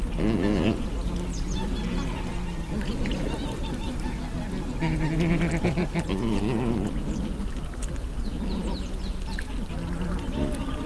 문산 철새 Migratory geese feeding
문산_철새_Migratory geese feeding...a large group of these voxish wild migratory geese were feeding liberally among wintry rice fields...they appeared to vocalize while eating with low chesty, throaty sounds...and to socialize using also mighty nasal honks and squawks...increasing human use of this area, such as construction of new houses and businesses in this valley, is apparent...human/wild-life convergence seems evident in this recording...